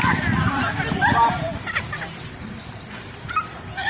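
Short shouts and cries of several people running off, growing fainter as they move away, with scuffling footfalls on grass in the first couple of seconds.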